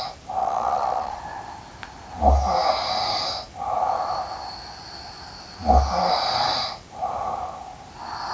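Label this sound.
snoring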